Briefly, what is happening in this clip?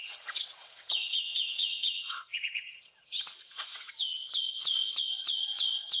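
Birds chirping and singing in turn: quick trills, runs of repeated high chirps and whistled notes, with short gaps between the phrases.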